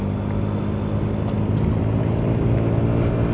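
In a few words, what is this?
scooter engine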